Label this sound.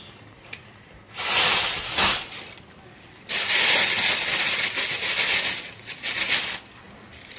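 plastic bag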